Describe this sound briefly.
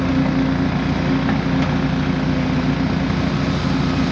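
Excavator's diesel engine running steadily, holding an even pitch throughout.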